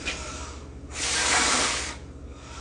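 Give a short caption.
A person blowing hard through pursed lips onto wet acrylic pour paint on a canvas to push it across the surface.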